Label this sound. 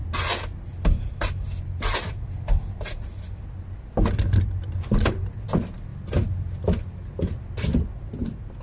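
trowel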